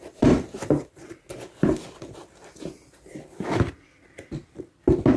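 Handling noises as a pair of leather sneakers is moved about on its cardboard shoebox: an irregular series of knocks and rustles, the loudest about half a second in.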